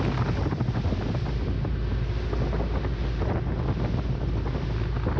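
Heavy wind buffeting the microphone over a boat running fast through rough water: a steady low engine drone under the rushing, splashing wake.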